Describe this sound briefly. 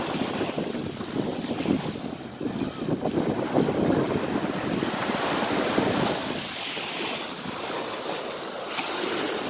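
Small waves breaking and washing over a pebble beach.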